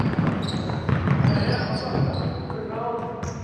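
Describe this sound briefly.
Live sound of an indoor basketball game in a reverberant gym: a ball bouncing on the hardwood, sharp short impacts, and players' voices calling out.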